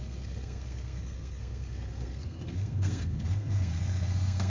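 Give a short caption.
Car engine under load climbing a steep hill, heard from inside the cabin.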